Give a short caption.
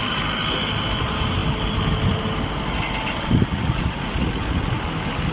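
Hydraulic hay baler and its feed conveyor running steadily, with a few short knocks.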